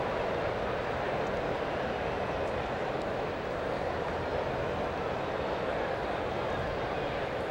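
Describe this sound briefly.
Steady murmur of a ballpark crowd.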